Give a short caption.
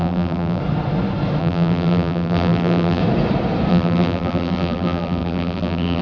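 Steady, loud mechanical rumble of a large vehicle running continuously, heaviest in the low range, with no distinct knocks or changes.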